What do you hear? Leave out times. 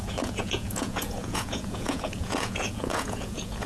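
Close-miked chewing and crunching of a hand-eaten mouthful of khichuri rice with raw cucumber and carrot salad, with many short crisp clicks and wet mouth noises. A steady low hum runs underneath.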